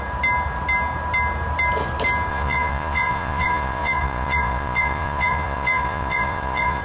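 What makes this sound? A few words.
crossing bell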